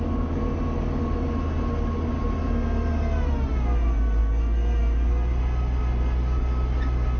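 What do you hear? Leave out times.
Kubota tractor's diesel engine and PTO-driven front snowblower, heard from inside the cab. The engine runs steadily with a few sharp clicks.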